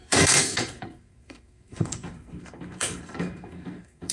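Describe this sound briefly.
Hand tools working on a bare Honda XL70 minibike frame: scattered metallic clicks, taps and knocks.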